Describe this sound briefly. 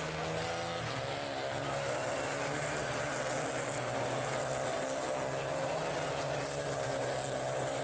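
Renault Clio race cars' engines running hard at high revs as they lap the rallycross circuit, the pitch rising and falling with gear changes.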